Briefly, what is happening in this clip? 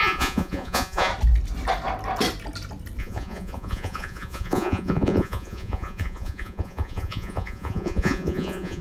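Water being poured into a pot for boiling, with clatter and knocks of kitchenware being handled, amid low voices.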